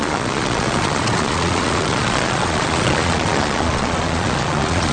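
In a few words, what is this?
stream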